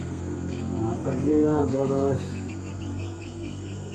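Insects chirping steadily in a quick pulsing rhythm, about four pulses a second, over a steady low hum. A person's voice is heard briefly in the middle, the loudest sound here.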